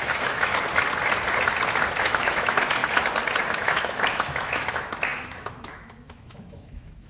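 Audience applauding, the clapping dying away to a few scattered claps about six seconds in.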